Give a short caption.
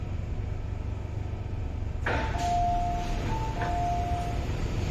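MTR Kwun Tong line Metro-Cammell M-Train running, a steady low rumble heard from inside the car.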